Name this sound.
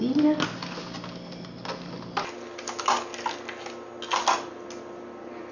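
chocolate mould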